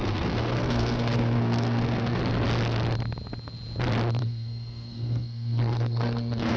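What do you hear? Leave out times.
Electric motor and propeller of a Slow Stick RC plane, heard from a camera on board.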